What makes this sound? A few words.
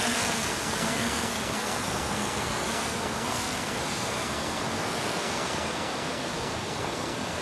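drone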